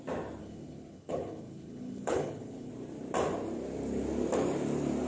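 Five sharp knocks about a second apart, each ringing briefly in a bare concrete room, with a low rumble rising in the second half.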